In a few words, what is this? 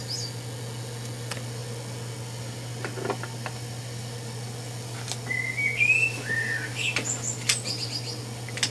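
bird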